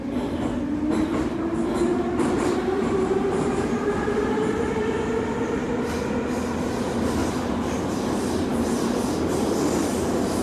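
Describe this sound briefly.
Metro train heard from inside the passenger car.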